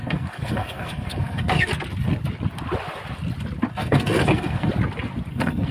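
Fish being dropped by hand into a boat's ice-filled fish hold, landing with thuds about two seconds in and again about four seconds in, over a steady low rumble.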